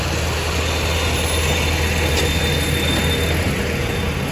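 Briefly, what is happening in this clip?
Narrow-gauge diesel locomotive running past with a steady low engine hum.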